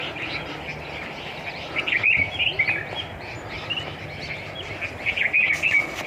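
Small birds chirping faintly, short high chirps coming in a few clusters, over a faint outdoor hiss.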